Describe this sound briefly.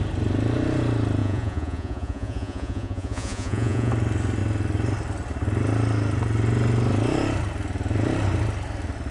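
CF Moto touring motorcycle's engine running at low town speed, heard from the rider's seat. It swells several times as the throttle opens and eases back between, with the pitch rising and falling.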